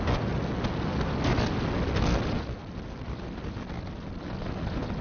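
Super Heavy booster's 33 methane-burning Raptor engines at liftoff: a steady, noisy rocket roar with sharp crackles. About three seconds in it drops to a lower, duller roar.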